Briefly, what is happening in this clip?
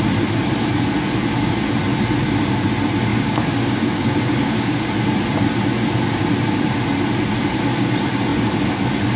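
Steady machine hum that holds an even level throughout.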